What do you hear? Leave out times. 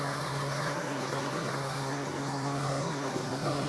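Gas pressure washer's small engine running steadily under load, with the hiss of the wand's high-pressure water spray.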